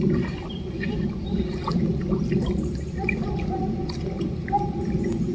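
Lake water sloshing and dripping around a wader standing in the shallows, with scattered small splashes and drips.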